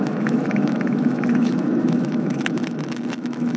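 Cabin sound of a 2016 Cadillac CTS-V's supercharged V8 with wind and road noise as the car slows off the throttle for a corner. Sharp clicks and rattles come from a loose camera mount, and the sound fades down toward the end.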